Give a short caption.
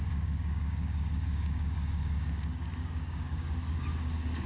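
GE B23-7 diesel locomotive with its 12-cylinder engine running as it approaches and passes close by. A deep engine rumble leads.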